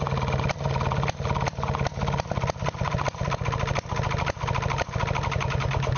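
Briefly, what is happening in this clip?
1929 Maytag Model 92 single-cylinder two-stroke engine running unloaded with a regular popping exhaust beat that speeds up over the run.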